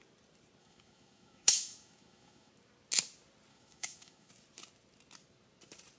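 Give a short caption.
Machete blade chopping into bamboo.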